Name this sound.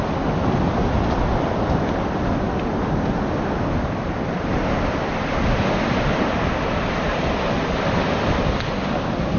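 ocean surf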